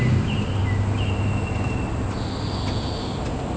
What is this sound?
Soundscapes > Urban
AMBSubn-Summer coastal island residential street, birdsong, traffic, wind, 1030AM QCF Gulf Shores Alabama Zoom F3 with Rode M5
Mid-morning residential street on coastal Alabama island. passing traffic, wind, birds, 10:30AM
field-recording, neighborhood, summer, traffic